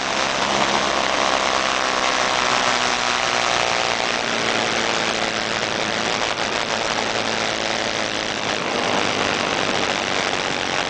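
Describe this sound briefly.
Several small scooter engines running and revving up and down together over a steady rushing noise of riding.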